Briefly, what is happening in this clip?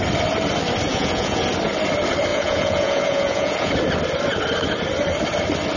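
Traxxas TRX-4 RC crawler driving: its electric motor and metal gearbox whine, the pitch rising and falling with the throttle, over a dense crackle and hiss as the truck moves over rough ground.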